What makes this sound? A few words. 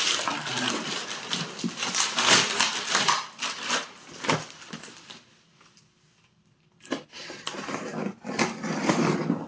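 plastic bag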